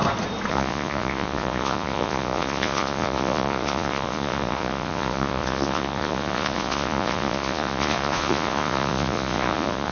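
Indistinct voices of passengers crowding a train door, mixed with scattered knocks and footsteps as people and their luggage climb the steps aboard.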